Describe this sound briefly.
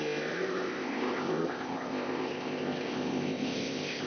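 Several dirt-bike engines racing.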